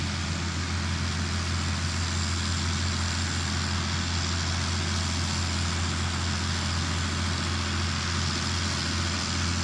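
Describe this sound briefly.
International Harvester Farmall 1066 tractor's six-cylinder diesel engine running steadily while mowing, a low even drone that grows slightly louder as the tractor comes closer.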